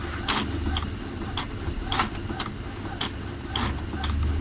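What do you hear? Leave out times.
Epson L120 inkjet printer printing a page. A low motor hum swells and fades as the mechanism works.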